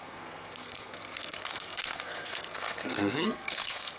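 Foil wrapper of a Panini Rookie Anthology hockey card pack crinkling as it is handled and torn open: a run of short, sharp crackles, loudest near the end.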